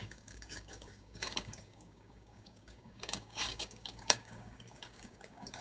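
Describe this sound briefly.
Preás (wild cavies) nibbling and gnawing at vegetable scraps and rustling the leaves: a faint, irregular patter of small clicks and crunches, with a few sharper snaps.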